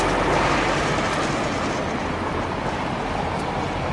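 Steady city traffic noise, with a municipal tanker truck's engine passing close by.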